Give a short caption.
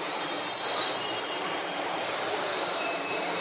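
JR 211 series electric commuter train slowing along the platform as it arrives.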